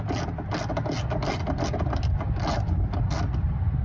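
Hand ratchet wrench clicking in quick, irregular runs as it backs out a 10 mm bolt on the radiator hold-down bracket.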